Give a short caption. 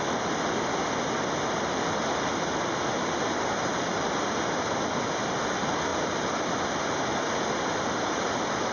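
Mountain cascade of white water rushing steeply down over boulders: a loud, steady roar of water.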